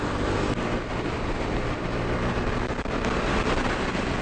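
Motorcycle engine running steadily while riding at speed, a continuous low hum under road noise.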